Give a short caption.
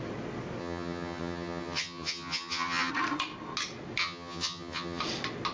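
Ratchet wrench with an extension clicking and clinking against metal as the front cover bolts on an LS 5.3L V8 block are run down and tightened.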